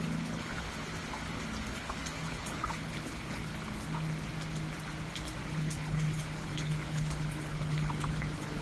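Steady rain falling, with many separate drops ticking sharply over the even hiss. A low steady hum runs underneath, swelling and fading.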